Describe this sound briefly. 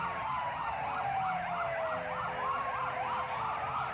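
Emergency vehicle sirens sounding together.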